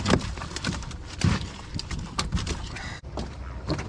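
A cast net being thrown from the bow of a small boat: a run of irregular knocks and thumps on the deck, over wind noise on the microphone.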